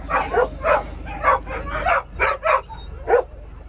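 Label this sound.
dog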